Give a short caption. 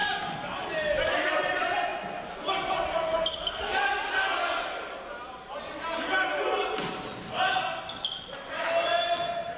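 Indoor volleyball rally in a gymnasium: the ball is struck again and again, with players' voices and calls between the hits.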